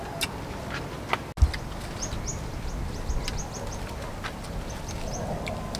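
A small bird chirping in a quick series of short, high calls, over scattered clicks and the rustle of fresh lettuce leaves being handled. A single low thump about one and a half seconds in is the loudest sound.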